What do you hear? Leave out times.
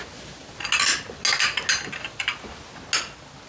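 Small plates and dishes clinking and tapping against each other as they are set down and arranged on a floor cloth.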